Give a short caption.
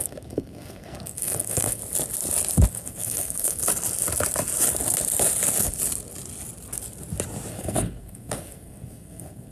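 Plastic shrink wrap being torn and peeled off a DVD box set, crinkling in several long stretches with sharp crackles.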